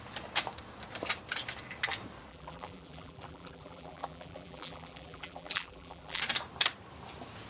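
Sharp metallic clicks and clacks of a bolt-action rifle's action being handled, as the bolt is worked. They come in clusters about a second in and again around six to seven seconds in.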